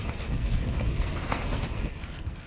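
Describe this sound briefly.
Wind buffeting an action camera's microphone during a fast downhill mountain-bike descent, mixed with low rumbling and rattling from the bike's tyres and frame over rock slabs and loose dirt.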